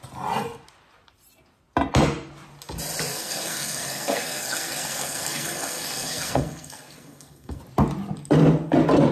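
Kitchen tap running steadily for about four seconds. Before and after it come sharp wooden knocks of a kitchen knife and wooden cutting board being handled, loudest near the end.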